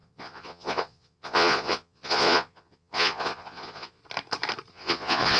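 Hands rummaging through and handling plastic Lip Smackers lip balm tubes close to the microphone: a string of short rustling, scraping and clicking bursts.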